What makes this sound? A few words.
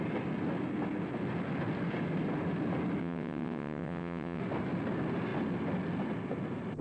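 machinery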